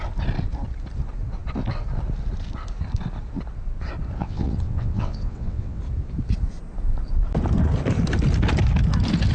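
A dog moving about and sniffing on loose stones close to the microphone, with scattered clicks of rock underfoot. A low rumbling noise grows louder about seven and a half seconds in.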